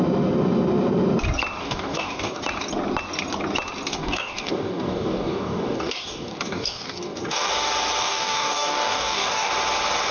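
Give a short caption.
Blacksmith metalworking sounds in a series of short shots: stretches of steady rushing noise, some deep and loud, broken by quick runs of sharp metallic strikes and clinks.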